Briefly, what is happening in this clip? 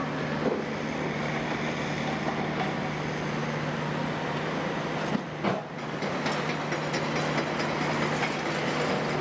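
Cat 352F hydraulic excavator's 15.2-litre Cat C15 ACERT six-cylinder diesel running steadily under load as it digs and swings rubble into tipper trucks.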